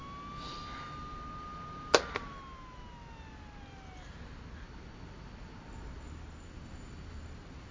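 A distant siren wails: it rises, holds its pitch for about two seconds, then falls away and fades. A low rumble like city traffic lies underneath. A single sharp click sounds about two seconds in.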